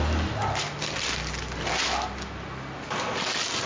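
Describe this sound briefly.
Plastic pancit canton instant-noodle packets crinkling and crackling as they are handled.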